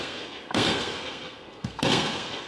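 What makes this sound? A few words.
fireworks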